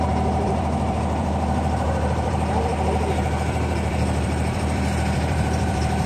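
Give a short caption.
Diesel inboard engine of a wooden abra water taxi running steadily under way, a constant low hum with a steady higher tone above it.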